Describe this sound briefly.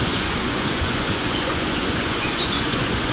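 Small birds chirping and singing in short scattered phrases over a steady outdoor background hiss, with a few faint knocks.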